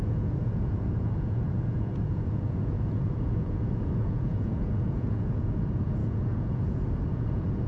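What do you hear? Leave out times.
Steady cabin noise inside a Boeing 737-800 on final approach, heard from a seat over the wing: its CFM56 turbofan engines and the rush of air make a deep, unbroken rumble with a faint steady whine on top.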